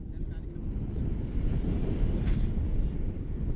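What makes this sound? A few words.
wind noise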